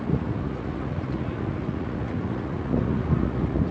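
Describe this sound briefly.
Steady low rumble of outdoor background noise.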